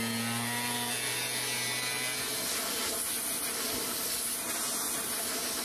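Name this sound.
angle grinder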